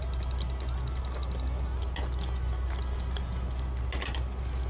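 Close-miked chewing of a sushi roll (kimbap): many small, irregular wet mouth clicks, with a few louder clicks about two seconds in and around four seconds.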